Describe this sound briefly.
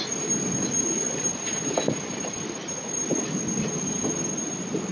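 Circus train passenger cars rolling past, the steel wheels giving a steady high squeal over a low rumble.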